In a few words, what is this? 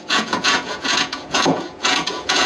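rubber hose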